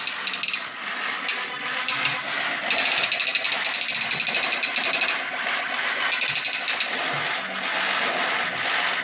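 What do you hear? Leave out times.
A fast run of rattling clicks that stops and starts several times.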